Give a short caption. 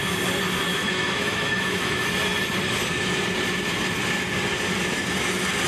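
Manifest freight train's tank cars and autorack cars rolling past on a tight curve.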